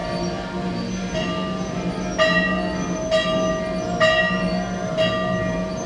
Prichard Barn, S Campbell St, Abilene, KS, USA - From Inside the Barn
From the second story of the 1915 Prichard Barn, located on the grounds of the Dickinson County Heritage Center, a number of sounds are heard. Just to the south, the Abilene & Smoky Valley Railroads steam engine (Santa Fe 4-6-2- Pacific #3415) passes by. To the northwest, the Centers 1901 C.W. Parker carousel operates, as a visitor rings the bell near the schoolhouse (northeast). Further to the south, amplified sounds from the Trails, Rails & Tales festival can be heard, followed by footsteps on the wood floor. Stereo mics (Audiotalaia-Primo ECM 172), recorded via Olympus LS-10.